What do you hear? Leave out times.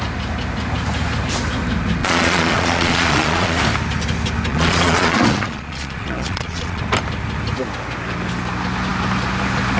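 A diesel box truck's engine running with a steady low hum. Bursts of rustling noise and a few sharp knocks from handling around the truck sound over it.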